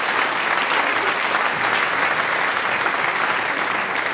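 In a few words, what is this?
audience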